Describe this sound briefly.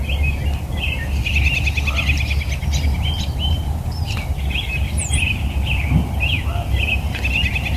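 Small birds chirping and twittering without pause, with three higher, sharp calls standing out.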